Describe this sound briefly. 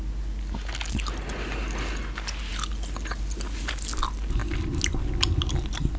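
Chewing gum right at the microphone: irregular wet smacks and small clicks of the mouth.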